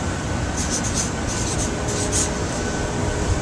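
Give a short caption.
Felt-tip marker writing on a paper poster board: about five quick runs of short, scratchy strokes.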